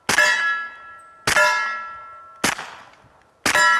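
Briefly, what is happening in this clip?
Suppressed Smith & Wesson M&P45 pistol fired steadily at steel targets.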